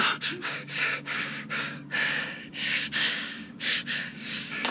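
A man breathing fast and heavily in short, noisy breaths, about two a second, as if panting in shock.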